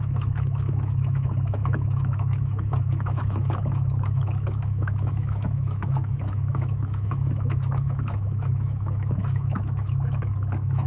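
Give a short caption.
Small lake waves lapping and trickling in many little irregular splashes, over a steady low hum.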